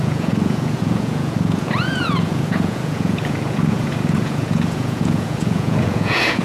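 Maine coon mother cat purring steadily, a low pulsing rumble, as her kittens nurse. About two seconds in, a kitten gives one short mew that rises and falls, and near the end there is a brief burst of noise.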